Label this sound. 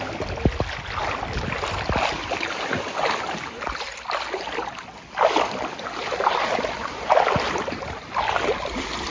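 water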